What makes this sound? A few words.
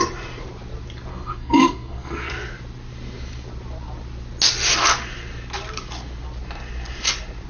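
burp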